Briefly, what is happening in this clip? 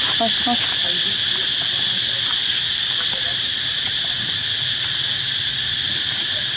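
Insect chorus droning steadily at a high pitch, with a few faint clicks scattered through and one sharper click in the later part.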